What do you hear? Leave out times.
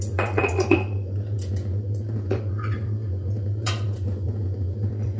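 Light clinks and knocks of metal pots and utensils over a steady low hum.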